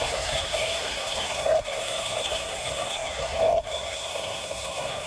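Electric drive motors and gearboxes of an RC bulldozer whining steadily as it crawls on its tracks. There are two brief louder surges, about one and three seconds in, each cutting off sharply.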